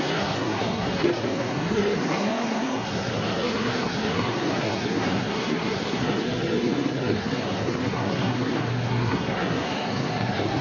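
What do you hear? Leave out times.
A group of motorcycle engines running together at low speed.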